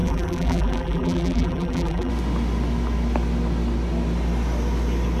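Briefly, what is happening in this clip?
Steady hum of a Metro-North electric commuter train standing at a platform, its ventilation and on-board equipment running with a few constant tones over a low rumble.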